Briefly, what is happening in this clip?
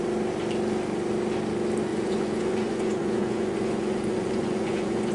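Homemade tornado vortex machine running: a steady hum with several held tones, over a watery burble from its ultrasonic mist maker in water.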